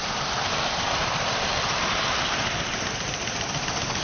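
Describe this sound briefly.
Aster Gauge One live-steam 'Battle of Britain' class model locomotive running with a 17-coach train: a steady rushing, rattling running noise that swells and eases as the train moves past.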